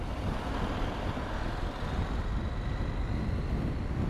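Steady wind rush and buffeting on the rider's microphone while a KTM 890 Adventure motorcycle accelerates in traffic. A faint thin whine rises slightly from about two seconds in.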